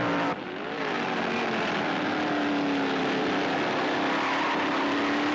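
Formula 5000 race cars' Chevrolet V8 engines running hard on track, the engine note gliding up and down as the cars go by. The sound breaks off abruptly about half a second in and picks up again with the next cars passing.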